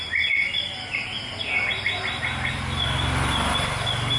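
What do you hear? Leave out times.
Background of small birds chirping in short repeated calls, with insects trilling steadily behind them.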